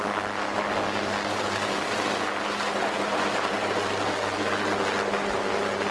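MQ-8 Fire Scout unmanned helicopter flying past, its rotor and turboshaft engine running with a steady droning hum at an even pitch.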